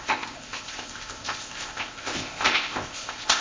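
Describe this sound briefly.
Rats scrambling over a wire-mesh trap lid and glass tank: irregular scratching, clicking and rattling of claws on the mesh.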